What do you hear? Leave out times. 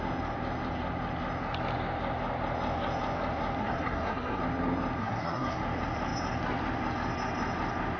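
EMD 645 V8 diesel engine of a DBR-class locomotive idling steadily.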